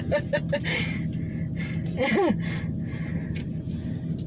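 A person laughing in a quick run of short bursts, then a single short vocal sound about two seconds in, over the low steady hum inside a car.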